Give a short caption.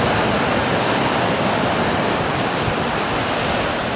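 Caribbean Sea surf breaking on a rocky shore.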